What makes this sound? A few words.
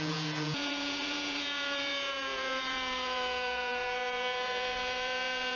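router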